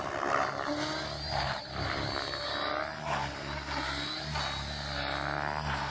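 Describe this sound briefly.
Electric RC helicopter in flight: the rotor blades whir and the motor whines, the pitch rising and falling as it manoeuvres.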